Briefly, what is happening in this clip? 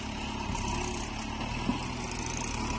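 Diesel engines of a JCB backhoe loader and tipper lorries running steadily.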